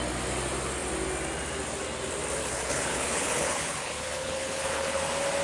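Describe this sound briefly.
Vehicles driving past on a winding road.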